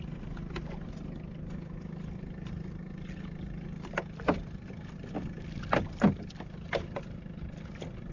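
A handful of sharp knocks and taps as a sabiki fishing rig is handled in a small fishing boat, the loudest about five and a half seconds in. A steady low drone runs underneath.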